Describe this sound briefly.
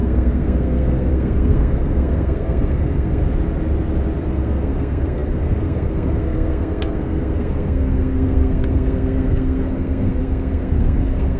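Diesel bus engine running steadily under way, a low rumble with a humming note that shifts to a new pitch a few times as the engine speed changes.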